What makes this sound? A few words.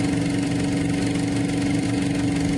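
film projector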